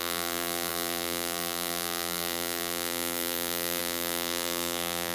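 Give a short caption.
Single-cylinder model steam engine (Westbury Trojan) running fast on steam at about 45 psi, a steady rapid run of exhaust beats and working parts.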